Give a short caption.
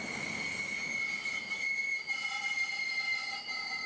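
Double-stack intermodal freight cars rolling past on a curve, with steel wheels squealing against the rail over the rumble of the train. There are several long, high, steady squeals that come and go at different pitches.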